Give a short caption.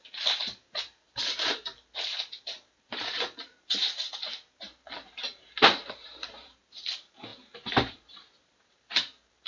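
SP Authentic hockey card boxes and their plastic wrap being handled and opened: irregular crinkling and rustling in short bursts, with a few sharper clicks and taps.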